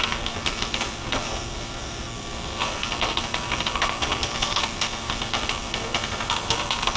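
Typing on a computer keyboard: a few scattered keystrokes, then a fast run of keystrokes from about two and a half seconds in, over a steady low hum.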